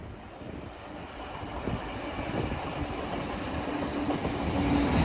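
DSB push-pull train, a Siemens Vectron class EB electric locomotive with ABs coaches, approaching on the track, its rumble growing steadily louder, with a steady hum-like tone coming in near the end.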